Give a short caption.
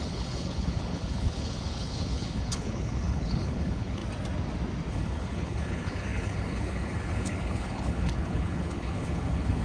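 City street ambience: a steady low rumble of road traffic.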